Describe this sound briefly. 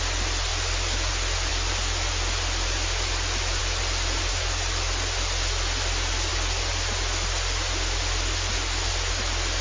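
Loud, steady static-like hiss with a low hum beneath it, unchanging throughout.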